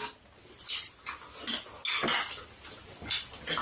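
Metal chopsticks and spoons clicking and scraping against bowls and pots while eating, several sharp clinks at irregular intervals.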